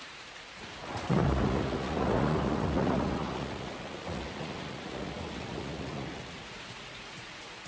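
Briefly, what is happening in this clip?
Thunderstorm: steady rain.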